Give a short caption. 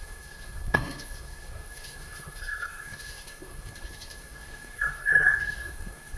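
Short bird chirps, four or five of them spread out.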